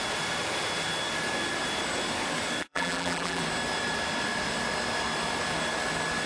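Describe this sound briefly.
5-axis CNC machine running.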